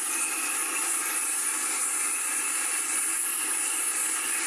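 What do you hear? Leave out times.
Hand-held propane torch blasting its flame into charcoal logs to light them, a loud steady hiss that does not let up.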